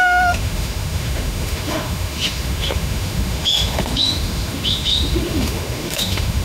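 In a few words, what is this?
cat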